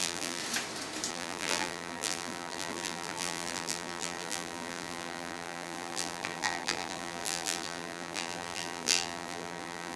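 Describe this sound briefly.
Irregular plastic clicks and knocks as hemodialysis bloodline tubing is handled and pressed into the machine's blood pump and line clamps, over a steady background hum.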